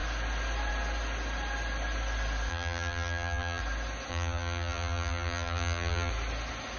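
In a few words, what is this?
cutting torch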